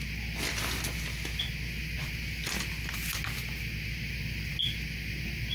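A few light knocks and rustles of grocery packages being handled and set down on a wooden counter, over a steady low background hum.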